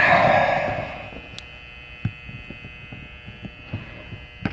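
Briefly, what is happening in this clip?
Small screws being driven back into a Sargent mortise lock cylinder's tailpiece with a precision screwdriver.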